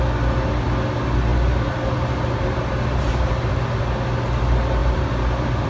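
Steady electrical hum with a fan-like hiss from equipment running in the room, and a few faint light clicks from handling wiring or tools.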